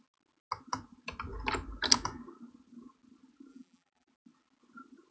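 A few faint clicks of a computer mouse and keyboard, bunched a little over half a second in and again around one and a half to two seconds in; otherwise near silence.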